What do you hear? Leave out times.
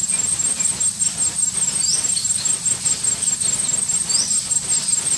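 Steady, rapidly pulsing high-pitched insect trill, with short rising chirps from perched bee-eaters calling again and again.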